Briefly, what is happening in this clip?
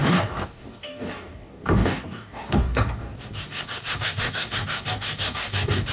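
A thin strip of wood rubbed by hand back and forth on a sheet of sandpaper lying flat on a bench: bursts of quick scratchy sanding strokes with short pauses between them.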